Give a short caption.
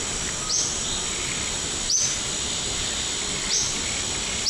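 A steady high-pitched insect drone.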